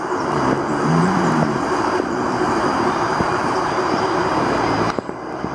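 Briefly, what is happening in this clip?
A motor engine droning over a steady hiss, its pitch sliding up and down.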